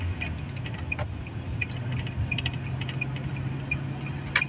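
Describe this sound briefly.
Inside a moving car: a low engine and road hum that rises in pitch as the car speeds up.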